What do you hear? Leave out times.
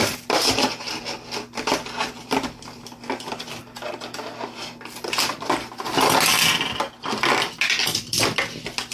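A cardboard-and-plastic blister pack for a Hot Wheels Monster Jam toy truck being torn open by hand: irregular tearing, crinkling of the clear plastic shell, and small clicks and knocks as it is pulled apart and handled on a table.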